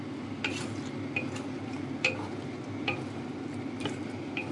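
Wooden spatula stirring fried pork ribs and vegetables in sweet and sour sauce in a wok. There are irregular knocks and scrapes of the spatula against the pan over a steady sizzle.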